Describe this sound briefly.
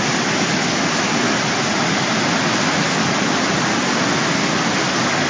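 Athabasca Falls: the Athabasca River pouring over the rock ledges and down into the gorge, a loud, steady rush of white water.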